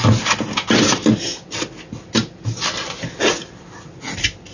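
Small plastic pots of young African violets being handled and moved about on a shelf: irregular light clicks, taps and rustles of plastic and leaves, loudest about a second in.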